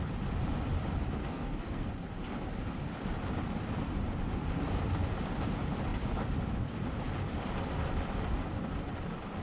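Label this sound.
rain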